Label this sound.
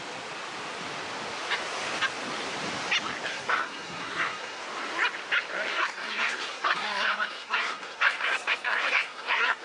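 puppy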